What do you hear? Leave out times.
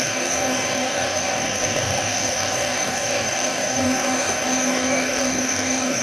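Electric hand mixer running steadily, its twin beaters whisking eggs beaten with sugar as oil is trickled into the batter.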